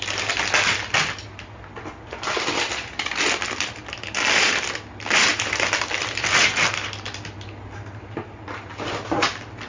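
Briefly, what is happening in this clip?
Loose plastic LEGO bricks rattling and clattering inside sealed plastic bags as the bags are picked up and handled.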